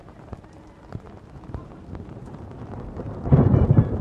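Rain, with many small drops ticking close to the microphone. About three seconds in, a sudden loud low rumble sets in and keeps going.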